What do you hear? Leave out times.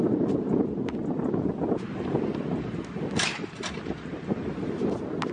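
Wind buffeting the microphone in a loud, steady rumble, with a handful of sharp knocks from a basketball bouncing and striking the hoop.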